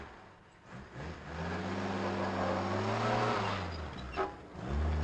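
Engine of an old ambulance truck revving as it drives off, its pitch climbing, then dropping at a gear change and climbing again near the end, with a short sharp noise in between.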